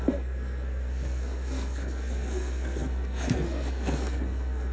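Cardboard monitor box being handled and opened: a sharp knock about a third of a second in and a smaller thump about three and a half seconds in, over a steady low hum.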